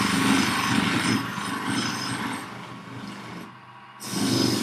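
Bench grinder running with a buffing wheel charged with abrasive paste, a steel kitchen knife pressed against it for polishing: a steady motor hum under a rough rubbing hiss. The sound dips briefly about three and a half seconds in, then picks up again just after four seconds.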